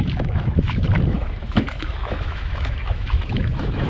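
Footsteps wading through shallow water over soft mud: irregular splashes, a few each second, over a low rumble of wind on the microphone.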